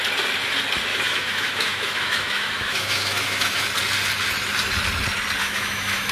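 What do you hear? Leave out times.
Battery-powered Tomy toy trains running on plastic track: the small electric motors and plastic gears whir steadily, with a fine clicking rattle of wheels over the track.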